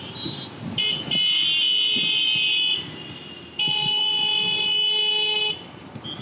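A vehicle horn sounding two long, steady blasts of about two seconds each, the first about half a second in and the second about three and a half seconds in, over road traffic noise.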